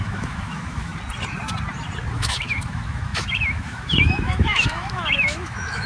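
Short high bird chirps now and then over a steady low rumble, with a louder low bump about three and a half seconds in.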